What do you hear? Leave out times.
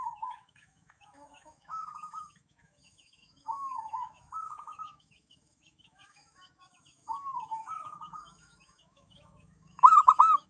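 Zebra dove (perkutut) cooing: repeated phrases of soft falling coos and louder, rapid stuttering coos.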